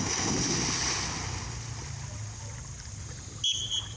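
Yellow Labrador retriever plunging into a pond with a splash in the first second, the water noise fading as it swims away. Near the end, a click and a brief high steady tone.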